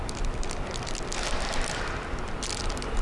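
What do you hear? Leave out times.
Thin plastic and paper wrapper crinkling and rustling as it is handled, in many short sharp crackles, over a steady low rumble.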